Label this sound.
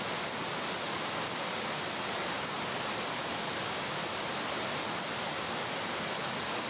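rushing water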